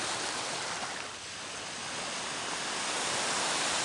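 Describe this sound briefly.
Small waves breaking and washing up onto a sandy beach.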